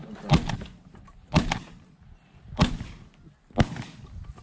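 Four shotgun shots about a second apart, each a single sharp crack.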